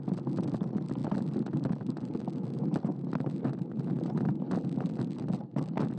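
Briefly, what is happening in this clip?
Mountain bike ridden over a rough forest trail, heard through a phone mounted on the stem.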